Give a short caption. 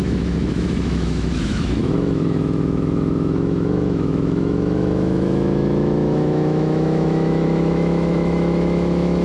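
Ducati Panigale V4's V4 engine idling with a rough, steady rumble.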